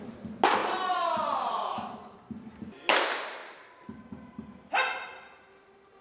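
A baseball smacking into leather gloves in a covered bullpen: four sharp pops, each ringing briefly under the roof, the loudest about half a second in. Short shouted calls follow some of the catches.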